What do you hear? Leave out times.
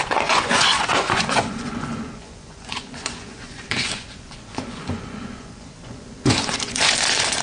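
Clear plastic accessory bag crinkling and rustling as hands work it open and pull out a USB cable, in two long stretches.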